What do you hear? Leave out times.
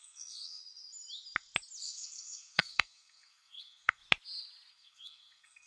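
Songbirds chirping and trilling continuously in high, quick phrases.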